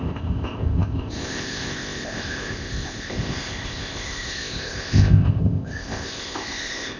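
Gas hissing from the burners of a vertical döner broiler as its control knobs are turned, in two stretches that start and stop abruptly, over a few low knocks.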